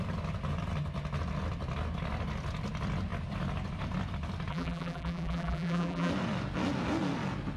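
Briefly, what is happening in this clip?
Dirt-track stock car's engine running through its newly fitted mufflers as the car is driven slowly out of the shop: a loud, steady, deep exhaust note.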